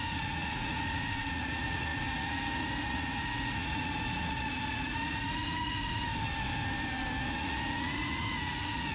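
FPV quadcopter's motors and propellers whining steadily, recorded by the onboard camera, the pitch dipping and rising slightly with throttle over a rushing noise underneath.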